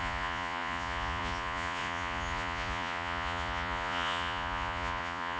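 HO scale model freight cars rolling along the track: a steady rolling hiss with a faint steady hum and scattered light clicks from the metal wheels on the rails.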